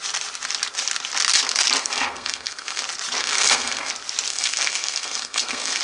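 Plastic bag crinkling and rustling as a recoil starter assembly is handled and unwrapped from it. Two sharp knocks come about one and a half seconds in and are the loudest moment.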